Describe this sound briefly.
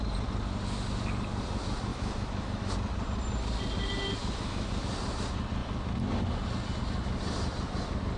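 Benelli TRK 502X parallel-twin motorcycle engine idling steadily in stopped traffic. Car horns sound.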